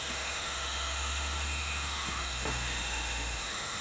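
Electric heat gun running steadily, its fan blowing hot air onto window tint film to shrink the film's fingers against the glass. A brief click about two and a half seconds in.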